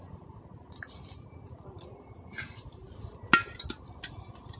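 Fish being put into an aluminium cooking pot. There are a few soft scrapes and rustles, then a sharp metallic clink against the pot about three and a half seconds in that rings briefly, followed by a couple of lighter clicks.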